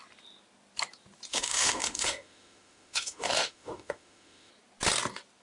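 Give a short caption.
35mm film leader and fingertips handled against the metal film path of a Praktica LTL 3 camera: irregular small clicks and crinkles.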